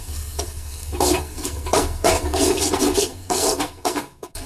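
Steel spoon scraping and stirring a thick bitter gourd fry in an aluminium kadai: a run of short scrapes against the pan, about two a second.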